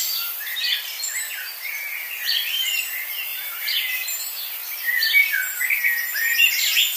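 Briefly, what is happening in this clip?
Several birds chirping and calling continuously, a dense chorus of short, high, overlapping calls and trills.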